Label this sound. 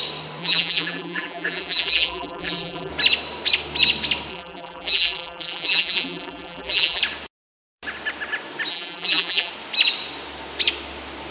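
American robin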